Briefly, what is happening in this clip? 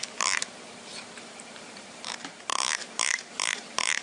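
A finger strumming the teeth of a plastic comb in short rasps, mostly in pairs and threes.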